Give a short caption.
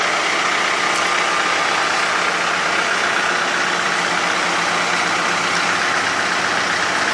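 Compact utility tractor's diesel engine running steadily.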